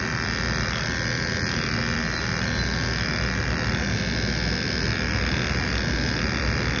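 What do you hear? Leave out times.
Electric hair trimmer running with a steady buzz as it is drawn through the hair at the side of the head.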